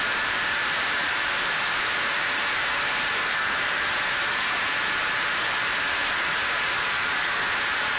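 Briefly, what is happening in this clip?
Electric motor and propeller of a Caipirinha 2 fixed-wing FPV drone in flight, heard through its onboard camera: a steady whine over loud rushing air.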